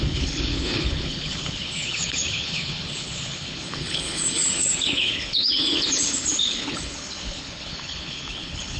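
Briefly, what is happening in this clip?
Wild songbirds singing and chirping, many short high calls and trills overlapping one another.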